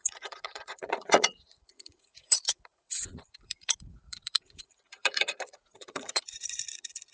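Scattered metallic clinks, clicks and rattles of hand tools and small metal parts being handled, with a dull knock about three seconds in.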